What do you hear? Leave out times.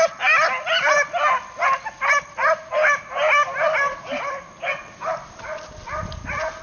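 Pack of beagles baying on a rabbit trail.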